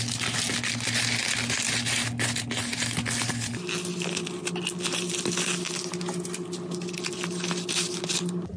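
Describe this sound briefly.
Plastic packaging and a pink poly bubble mailer crinkling and rustling in the hands as a small jewelry order is slid into the mailer, a dense run of small irregular crackles.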